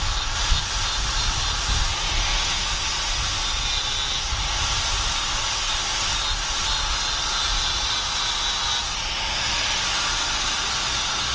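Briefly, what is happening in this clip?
Handheld angle grinder with an abrasive disc running under load against a leaf-spring steel knife blade: a steady high-pitched grinding hiss over the motor's whine.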